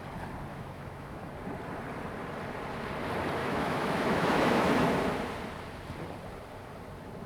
六塊厝, Tamsui Dist., New Taipei City - the waves
Aircraft flying through, Sound of the waves
Zoom H2n MS+XY